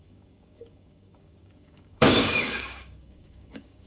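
Electric mini chopper running in one short burst of under a second, its blades whirring through chilies, shallots, garlic and candlenuts with a little water, then spinning down. A light click near the end.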